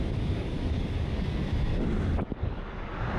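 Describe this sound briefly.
Steady rushing of a waterfall and its pool, picked up by a camera held at the water's surface.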